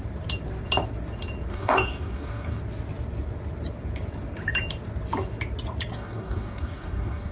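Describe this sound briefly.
Paintbrush knocking and clinking against the inside of a glass water jar as it is swirled and rinsed: a handful of light taps.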